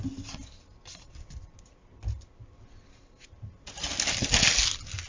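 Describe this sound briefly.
Plastic trading-card pack wrapper being torn open and crinkled by hand.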